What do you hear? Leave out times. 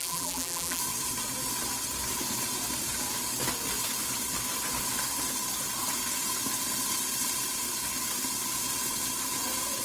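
Chicken pieces sizzling steadily in a large covered skillet, browning.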